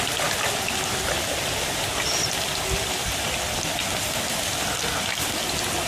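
Battered spinach pakoras deep-frying in hot oil in a pan, a steady sizzle with many small pops and crackles as more pieces of battered spinach are dropped in.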